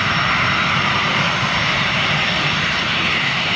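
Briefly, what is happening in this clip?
Jet2 Boeing 737-300's CFM56-3 turbofans running at taxi power as the jet rolls past: a steady whine over a broad rush, with gusts of wind buffeting the microphone.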